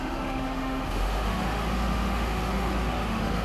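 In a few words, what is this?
crane engine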